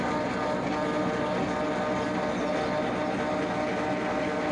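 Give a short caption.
Farm tractor's diesel engine running steadily at a constant speed.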